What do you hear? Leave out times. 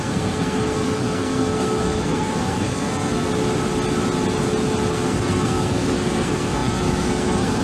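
Taiwan Railways train at a station platform, a steady hum with a few faint held whining tones.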